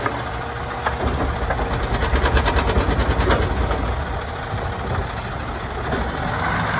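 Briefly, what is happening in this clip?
Autocar ACX garbage truck with a Labrie Automizer side-loading arm running at the curb while its automated arm handles a trash cart.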